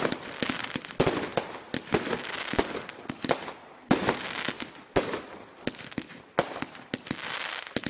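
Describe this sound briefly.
Consumer barrage cakes of a fireworks display firing in rapid succession: a dense, almost unbroken stream of launch thumps, bangs and crackling bursts.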